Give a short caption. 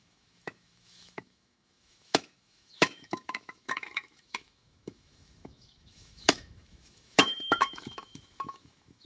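Kitchen prep: sharp, irregular knocks of utensils on hard surfaces.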